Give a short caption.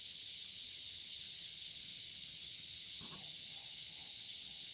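Steady chorus of insects such as crickets, a continuous high-pitched shrill drone.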